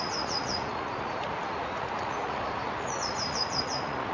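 Steady rush of flowing river water, with a small songbird singing a quick run of about six high, down-slurred notes twice: once at the start and again about three seconds in.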